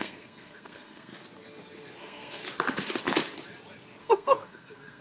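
A rabbit tugging and chewing at a plastic mailing bag, the plastic rustling and crinkling for about a second midway, then two short squeaks close together near the end.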